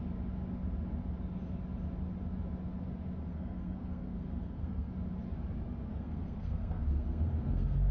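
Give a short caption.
Inside a Scania CNG city bus with a five-cylinder gas engine.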